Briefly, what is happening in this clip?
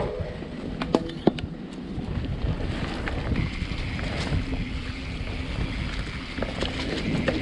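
Mountain bike rolling over gravel and onto a dry, leaf-covered dirt trail: tyre noise and drivetrain and frame rattle, with wind buffeting the microphone.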